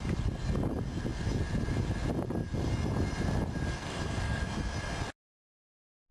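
Outdoor street noise: a low, uneven rumble with a brief dropout at the start. It cuts to silence for about a second near the end.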